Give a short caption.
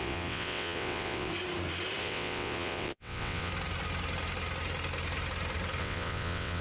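A Hino Dutro's four-cylinder diesel engine running just after its injection pump's fuel and air settings have been adjusted. It idles steadily.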